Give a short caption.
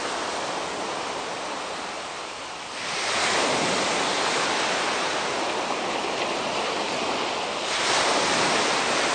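Small sea waves breaking and washing up a sandy beach.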